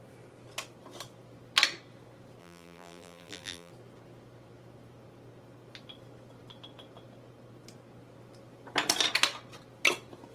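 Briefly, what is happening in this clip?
Metal measuring spoons and spice jars clinking and tapping against a stainless steel stockpot in a series of separate sharp knocks.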